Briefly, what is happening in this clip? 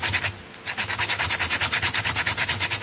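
A flat abrasive file is rubbed quickly back and forth over a hardened resin cabochon in a metal bezel. The rasping runs in long spells with a few short breaks. The filing wears the dried nail polish off the raised parts of the design.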